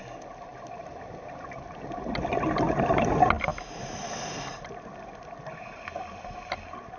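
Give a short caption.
Scuba diver breathing through a regulator underwater.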